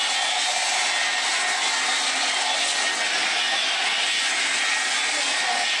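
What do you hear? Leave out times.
A steady, loud rushing hiss.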